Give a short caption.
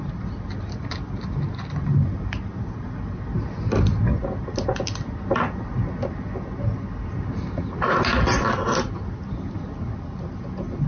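Small metal parts of a brass lock cylinder clicking and tapping against each other and the desk as the lock is put back together by hand.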